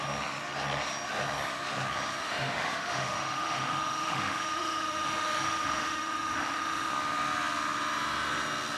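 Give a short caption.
Large radio-controlled scale model helicopter, a replica of an AgustaWestland EH101, flying: a steady high whine from its drive runs over the noise of its spinning rotors.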